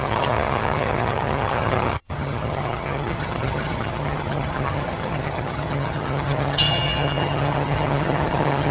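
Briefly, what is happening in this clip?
Added city street ambience: a steady wash of traffic noise and crowd murmur.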